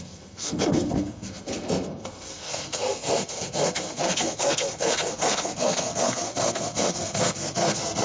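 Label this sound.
handsaw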